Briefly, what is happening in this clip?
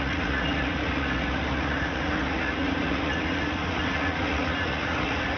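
Passenger train passing at speed, its coach wheels clattering rapidly over the rail joints.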